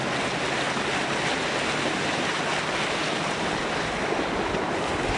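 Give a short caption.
Steady rushing noise of churning water and wind, even throughout.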